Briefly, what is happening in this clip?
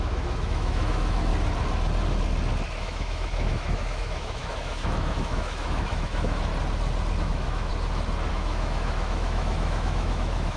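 Heavy diesel construction machinery running steadily and loudly.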